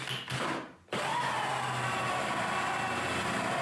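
Cordless drill spinning a 3.5-inch hole saw through the side of a plastic 5-gallon bucket, starting abruptly about a second in after a few short knocks. The motor's whine sinks slightly in pitch as the saw bites into the plastic.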